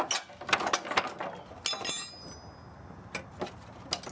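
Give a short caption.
Hammer striking a wooden pallet and pry bar: a string of sharp, irregular blows, some in quick runs, knocking the pallet boards loose and driving out nails.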